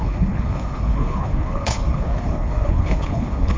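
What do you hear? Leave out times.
Football pitch ambience: distant shouts of young players over a steady low rumble, with a few sharp knocks of the ball being kicked.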